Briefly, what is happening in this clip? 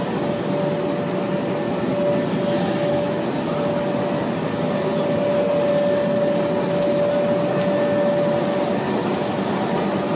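Multi-layer extrusion coating and laminating line running: a steady machine noise with a steady whine held at one pitch.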